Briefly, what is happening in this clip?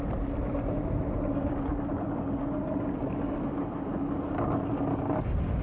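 Small boat's outboard motor running at a steady note, with wind buffeting the microphone and water rushing past the hull.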